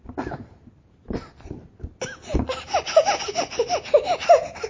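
Baby laughing: a few soft sounds, then from about two seconds in a quick run of short giggles, about four a second.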